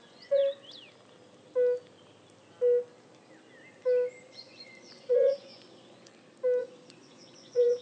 a pair of fire-bellied toads(Bombina bombina) singing.